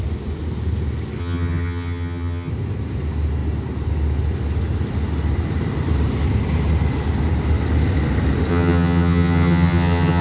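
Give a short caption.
Passenger train hauled by an SRT Alsthom diesel locomotive running past.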